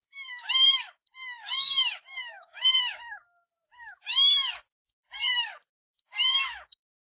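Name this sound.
kitten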